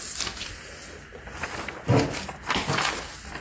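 A sheet of printer paper being handled and picked up off a wooden table: a few short crinkles and rustles, with one louder knock about two seconds in.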